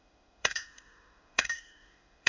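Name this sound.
rifle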